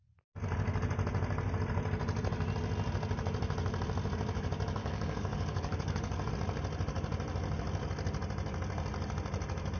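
Motor boat engine running steadily with an even, fast chugging, starting about half a second in after a brief silence.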